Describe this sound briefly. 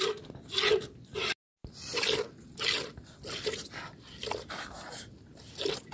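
A cow being hand-milked into a plastic bucket.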